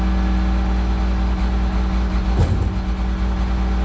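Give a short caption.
Bucket truck engine running steadily while the hydraulic boom swings the bucket.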